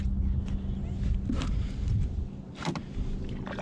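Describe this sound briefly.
Hollow knocks and bumps of someone shifting about and standing up in a small fishing boat, over a low rumble of wind on the microphone.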